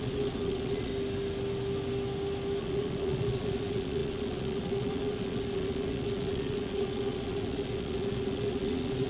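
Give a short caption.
Philicam ATC CNC router running.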